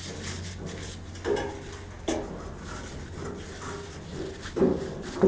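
Hands working on the brass water valve of a gas water heater: rubbing and about five short knocks and scrapes of metal fittings being handled, the loudest near the end.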